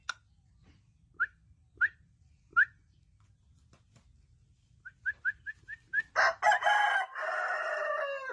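Rooster crowing once, a loud call of about two seconds that starts just past the middle. Before it come a few short sharp chirps spaced about half a second apart, then a quick run of them.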